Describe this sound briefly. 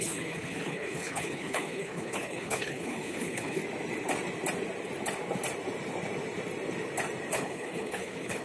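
Indian Railways passenger coaches rolling past at close range: a steady rumble of steel wheels on rail, dotted with sharp clicks and clacks as the wheels cross rail joints.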